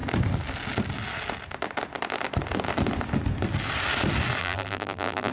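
A fireworks display going off overhead: many bangs and crackles in quick succession from bursting shells, with a low rumble between them.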